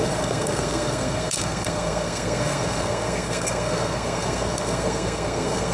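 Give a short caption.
A man quietly chewing a bite of donut, over a steady low room hum.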